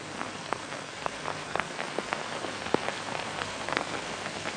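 Steady hiss with scattered faint crackles and a low hum: the background noise of an old optical film soundtrack.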